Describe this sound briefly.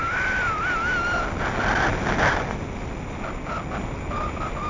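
Wind buffeting a body-worn camera's microphone during a fast downhill ski run, mixed with the hiss of skis on packed snow.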